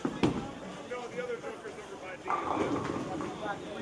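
A single sharp crash of bowling pins being struck about half a second in, then the murmur of voices across the alley.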